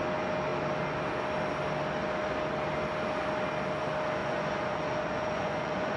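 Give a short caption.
Jet airliner engines running steadily at low power.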